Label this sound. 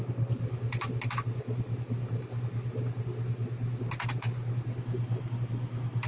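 computer mouse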